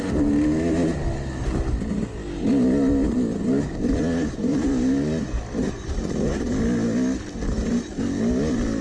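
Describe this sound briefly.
Yamaha YZ250X two-stroke single-cylinder dirt bike engine revving hard and easing off again and again while being ridden.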